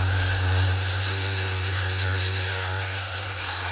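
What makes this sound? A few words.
hand mixer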